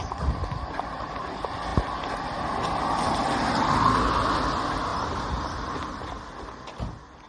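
A vehicle passing on the road, its noise growing louder to a peak about halfway through and then fading, with scattered thumps and clicking. The sound cuts off suddenly near the end.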